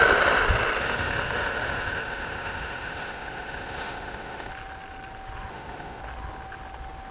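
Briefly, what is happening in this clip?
Brushless electric motor and propeller of a radio-controlled Cessna model running, a steady whine with rushing air.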